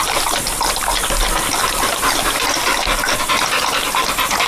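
Dogs panting, with small irregular clicks from a dog at a metal bowl.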